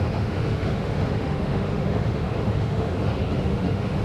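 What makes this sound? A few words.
escalator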